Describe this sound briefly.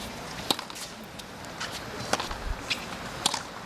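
Tennis rally on a hard court.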